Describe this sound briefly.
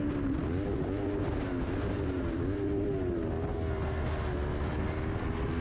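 Kawasaki Ninja 400 parallel-twin engine running at highway speed under heavy wind rush on the microphone. The engine note holds steady for long stretches.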